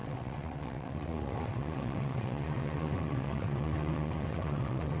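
Inside a 2011 NABI 40-SFW transit bus, its Cummins ISL9 diesel engine running under way with road noise, growing louder from about a second in to four seconds in.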